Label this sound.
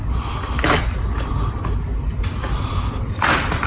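palm fronds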